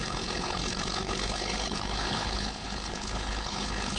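Kubota tractor's diesel engine running steadily, growing louder about a second in and easing slightly near the end.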